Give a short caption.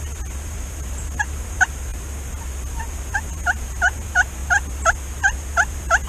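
Turkey yelping: a few single yelps.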